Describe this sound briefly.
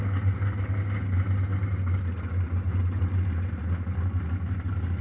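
Motorcycle engine idling steadily, heard close up from a camera mounted on the bike.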